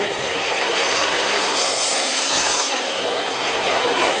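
Makita miter saw cutting through metal U-channel: a steady, loud grinding screech of the spinning blade biting through the channel.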